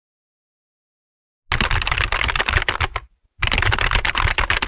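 Rapid computer-keyboard typing clicks, starting a little under two seconds in, stopping briefly at about three seconds, then carrying on.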